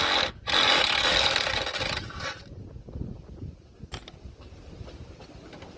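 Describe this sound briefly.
Construction tool work on wooden formwork.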